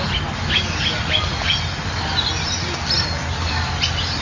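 A bird chirping: a quick run of short, high, falling chirps for the first couple of seconds, and a few more about three seconds in, over a steady low rumble.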